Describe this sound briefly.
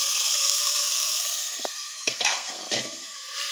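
Grated bottle gourd sizzling as it fries in hot desi ghee in a pot, its water cooking off, with a spoon scraping and knocking against the pot as it is stirred. In the latter part the sizzling dies away, leaving a run of sharp spoon clicks and clinks on the pot.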